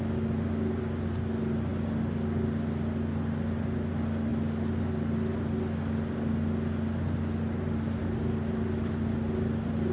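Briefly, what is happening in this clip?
A boat's engine running steadily at constant speed: a loud, even drone that holds one pitch throughout.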